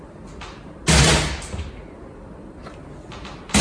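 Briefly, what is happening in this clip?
Three plastic drink bottles, two 500 ml and one 2 litre, knocked over one at a time onto a hard floor.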